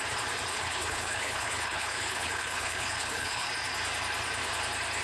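Diesel engine of a 3-ton rough-terrain forklift running steadily at a constant low speed.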